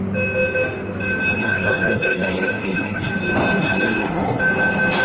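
Metro train running between stations, heard from inside the car: a steady, high whine of several held tones over a low rumble, with two sharp knocks about a second and a half apart in the second half.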